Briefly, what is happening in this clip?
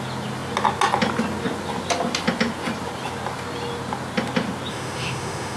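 Scattered small clicks and taps as fingers fit wiring connectors and small screws on a circuit board inside a Tesla drive unit's inverter housing.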